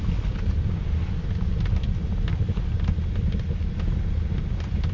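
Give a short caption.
Wind buffeting the microphone as a steady low rumble, with scattered light knocks and clicks.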